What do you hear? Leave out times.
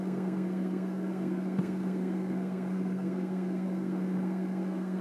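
Steady low mechanical hum with a light hiss, an appliance or fan running in the room.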